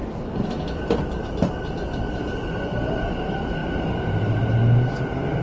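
Tokyu 5050 series electric train heard from inside the car as it moves along an underground station platform: steady running noise with a high, held squeal and a few sharp knocks. Near the end a motor whine rises in pitch as the train speeds up.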